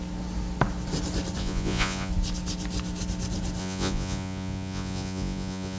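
Oil pastel rubbed and smeared on paper with the fingers, a few soft scratchy strokes, over a steady electrical hum.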